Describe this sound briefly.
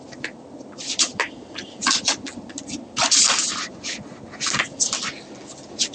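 A deck of oracle cards being shuffled and handled, a string of short, irregular rustling and flicking strokes.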